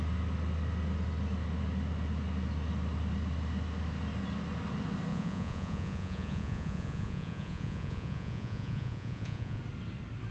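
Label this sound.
truck engine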